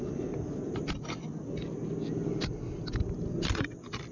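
A few sharp knocks and clicks of gear being handled against a plastic kayak and its chest-mounted camera, the loudest a close pair near the end, over a steady low rumble.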